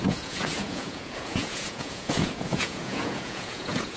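A sleeping bag being pulled from its stuff sack and laid out on a tent floor: a few short, soft fabric rustles and light bumps about a second apart.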